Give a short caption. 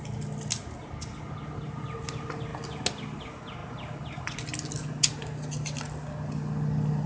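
Scattered light crackles and clicks.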